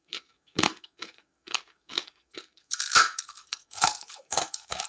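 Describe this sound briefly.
Close-miked biting and chewing of crunchy candy.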